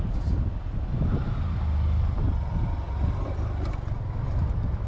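Motorcycle engine running under load as the bike climbs a steep, rocky dirt track, a continuous rumble that rises and falls.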